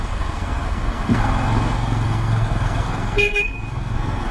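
Motorcycle engine running steadily at riding speed, heard from the rider's seat, with a short horn beep about three and a half seconds in.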